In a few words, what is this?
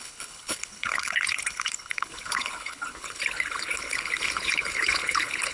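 diver bubbles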